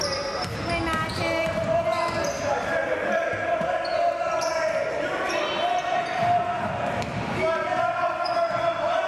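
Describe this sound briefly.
Basketball game in a gymnasium: a ball bouncing on the hardwood court amid indistinct voices of players and spectators, echoing in the large hall.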